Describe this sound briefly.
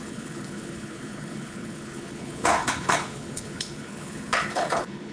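Metal tongs clinking against a stainless stockpot and a broiler pan as ears of boiled corn are lifted out and set down: about six short sharp clinks, over a steady low hum and hiss.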